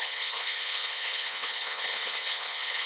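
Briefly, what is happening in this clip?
Small benchtop power saw running steadily with a high whine as its thin blade cuts through a thin white sheet being fed by hand.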